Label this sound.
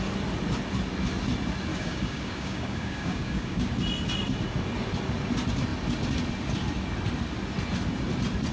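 passenger train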